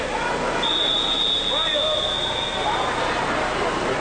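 A faint long whistle blast, one steady high tone about two and a half seconds long, typical of a swim referee's long whistle calling swimmers up onto the starting blocks. Faint distant crowd chatter lies under it.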